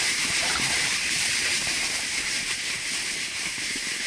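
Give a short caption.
A snowboard sliding down a groomed piste: a steady hiss of the board on packed snow, swelling with each turn.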